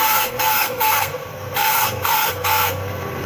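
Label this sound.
bench grinder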